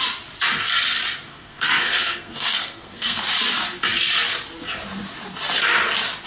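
Metal ladle scraping and knocking against the sides and bottom of a large aluminium pot as sliced onions and paste are stirred, in repeated strokes about one or two a second.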